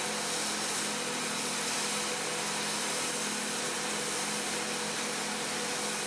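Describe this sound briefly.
Engine of tree-service equipment running steadily at constant speed, a continuous drone with a steady hum.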